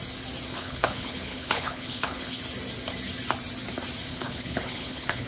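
Tomato sauce simmering and sizzling in a skillet while a silicone spatula stirs it, with light clicks of the spatula against the pan every half second or so.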